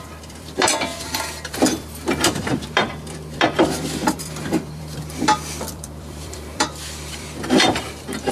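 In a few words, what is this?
control arm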